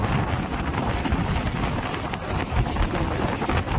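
Wind buffeting the microphone in a heavy rainstorm, with the hiss of hard-falling rain behind it.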